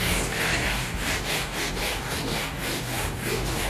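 Whiteboard being wiped clean with an eraser in quick back-and-forth rubbing strokes, about four a second.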